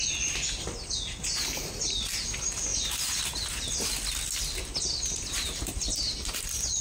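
Rapid, faint series of short high chirps, each falling in pitch, from a small animal up on the roof, with a few faint clicks among them; the listeners take the caller for a squirrel.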